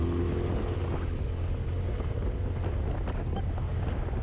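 Polaris side-by-side UTV driving over a dirt track: a steady low engine and drivetrain rumble with wind buffeting the microphone in the open cab, and scattered light clicks and rattles.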